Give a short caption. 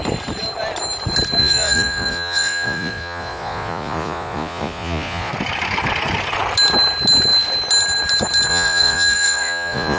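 Bicycle bells, of the kind fitted to cycle rickshaws, ringing in rapid trills in three bouts.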